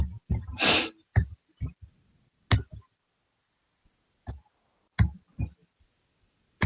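A dozen or so scattered clicks and light knocks of a computer mouse and desk handling, picked up by a laptop microphone while video playback is being started, with a short soft breath about half a second in.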